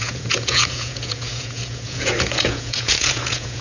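Scattered light clicks and rustles of hand tools and small metal parts being handled on a workbench, over a faint steady low hum.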